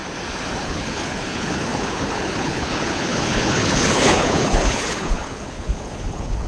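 Ocean surf: a breaking wave swells to a crash over the wader about three and a half seconds in, then dies back to foaming water washing around, with low thumps near the end.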